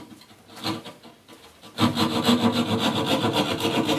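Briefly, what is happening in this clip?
A Sawzall (reciprocating-saw) blade held in the hand sawing through drywall, in runs of quick back-and-forth strokes with short pauses between them.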